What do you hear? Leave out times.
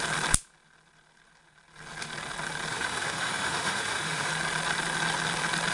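Homemade Wimshurst machine with hand-turned disks, whirring as the disks spin and rising in level as they come up to speed.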